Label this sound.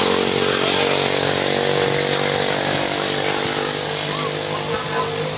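engine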